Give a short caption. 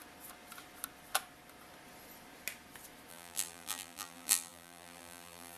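Screwdriver and sheet-metal DVR case clicking and tapping as the unit is handled and its back-panel screws are worked.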